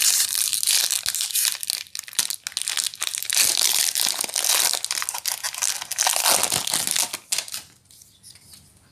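Foil Magic: The Gathering booster pack wrapper crinkling and tearing open in the hands, a dense run of crackles that stops about seven and a half seconds in.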